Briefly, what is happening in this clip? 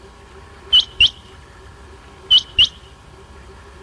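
Quail calling, a recorded quail call played as a hunting lure.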